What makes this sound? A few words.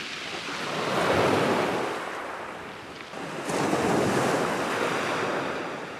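sea waves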